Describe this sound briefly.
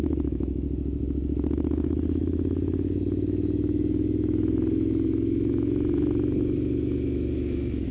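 Triumph Scrambler 900's parallel-twin engine through a Zard aftermarket exhaust, idling steadily at a stop.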